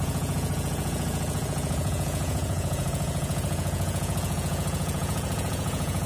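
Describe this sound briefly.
Engine of a motorized outrigger fishing boat running steadily at trolling speed, with a fast, even knocking pulse.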